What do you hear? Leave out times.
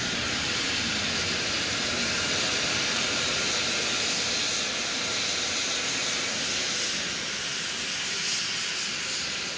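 BR Standard Class 4 2-6-4 tank steam locomotive 80097 hissing steam from its cylinder drain cocks.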